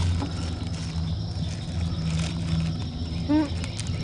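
Wood campfire burning quietly, with a few faint pops and crackles. A short murmur from a person comes about three and a half seconds in.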